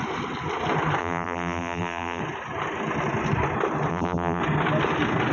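Massey Ferguson tractor's diesel engine running as it works a front loader, getting louder in the second half. In the second half there is also a run of sharp knocks and rattles, as of stone pieces shifting in the loader bucket.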